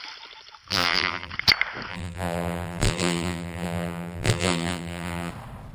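Shotgun shots at a flushed pheasant. A very loud close blast comes about half a second in and rings briefly, with a sharp report half a second later. Two more sharp reports follow about a second and a half apart.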